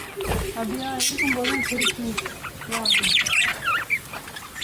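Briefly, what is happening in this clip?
Caged birds chirping and squawking, short wavering calls and higher chirps one after another, over faint voices.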